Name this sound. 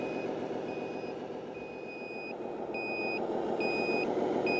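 RC truck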